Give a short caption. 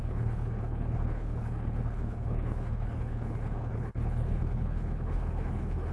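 Cessna 172's engine and propeller running steadily while it taxis on the ground, heard from inside the cabin as an even low-pitched drone.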